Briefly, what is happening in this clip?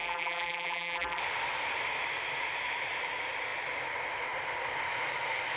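Eurofighter Typhoon's jet engines running steadily: an even rush of noise with a few faint steady whine tones, holding the same level throughout without rising or falling.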